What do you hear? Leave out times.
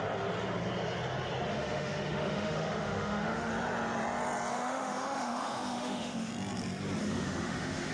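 Several dirt-track race cars' engines running at speed around a dirt oval.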